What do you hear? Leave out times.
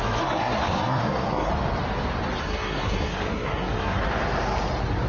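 Chevrolet Camaro SS's 6.2-litre V8 idling steadily, already warmed up rather than on a cold start.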